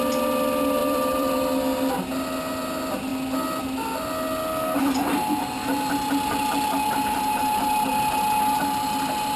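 Homemade 3D printer running, its stepper motors whining as the axes move. The steady pitch jumps to a new note every second or two, then holds one higher tone from about five seconds in, with faint regular ticks.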